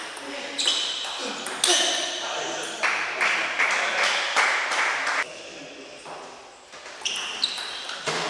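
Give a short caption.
Table tennis rallies: the celluloid-type ball clicking off bats and table in quick runs of strokes, broken by short pauses between points.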